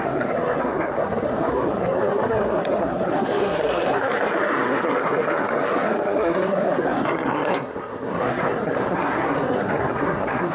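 Wind rushing over the microphone of a camera moving at downhill-skating speed, with longboard wheels hissing on wet asphalt underneath; the noise dips briefly about seven and a half seconds in.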